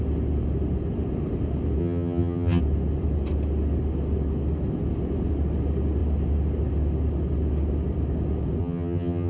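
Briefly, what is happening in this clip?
Airbus A319 cabin noise in flight, heard inside the cabin at a window seat: a steady roar of the CFM56 turbofan engines and rushing air, over a strong low rumble, with a few faint ticks.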